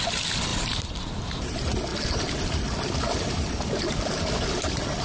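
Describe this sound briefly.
Water splashing and trickling, with no speech.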